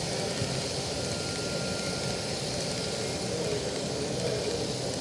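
Model train of double-stack well cars rolling steadily past, its wheels running over the track under a low engine drone from the Union Pacific SD70ACE models' LokSound DCC sound decoders.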